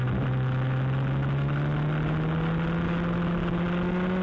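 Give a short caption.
Sportbike engine heard onboard at track speed over steady wind rush.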